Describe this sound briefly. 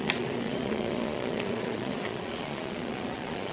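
Steady road-traffic and engine hum.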